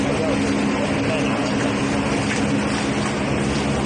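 An electric motor running with a steady low hum.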